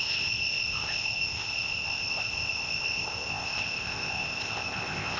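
Steady high-pitched insect drone: one unbroken tone with overtones, over a faint low rumble.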